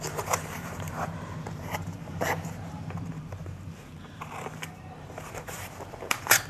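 Small cardboard product box being handled and its tuck-end flap pried open: a run of small paperboard scrapes and clicks, with the two sharpest snaps a little before the end. A steady low hum runs underneath.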